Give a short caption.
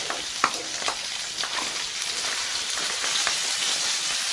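Slices of pork belly sizzling steadily on a hot griddle as they fry. Sharp clicks of metal tongs come now and then as the pieces are turned.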